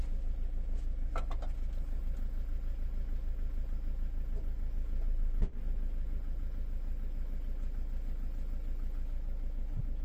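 Car engine idling steadily, heard from inside the cabin. One sharp thump about five and a half seconds in as the boot lid is slammed shut.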